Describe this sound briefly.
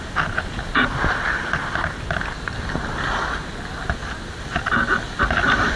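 Skis scraping and swishing over packed snow on a downhill run, faint and uneven, with short grating bursts as the edges bite.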